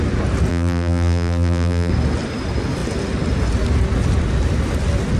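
Street traffic on wet pavement: a steady hiss of tyres and engines with a low rumble.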